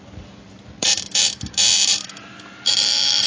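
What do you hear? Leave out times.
12-MOSFET, two-transformer 12 V electrofishing inverter being test-fired, giving a loud high-pitched electrical buzz.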